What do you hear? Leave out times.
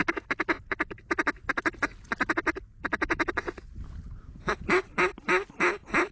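Mallard duck call blown in quick runs of quacks.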